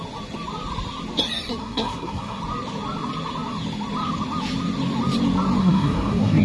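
Many caged zebra doves (perkutut) cooing at once in a dense, continuous chorus of rapid overlapping calls. Two sharp clicks come about one and a half seconds in, and a lower indistinct sound builds up in the second half.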